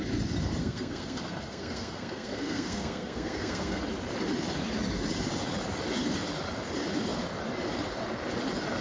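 Loaded double-stack intermodal well cars of a fast freight train rolling past at speed: a steady, loud rumble of steel wheels on rail, with the wheels clicking over the rail joints.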